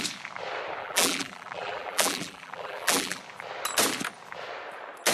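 M1 Garand rifle in .30-06 fired semi-automatically from the shoulder: a string of about six shots, roughly one a second.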